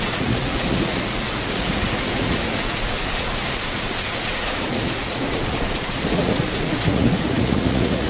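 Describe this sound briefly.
Steady rain pattering on a wet surface, a continuous even hiss. Under it, a low rumble swells and fades several times.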